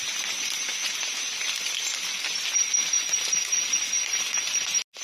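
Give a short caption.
Wet rainforest ambience.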